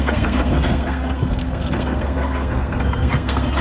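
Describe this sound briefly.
Heavy diesel engine of earthmoving machinery running steadily.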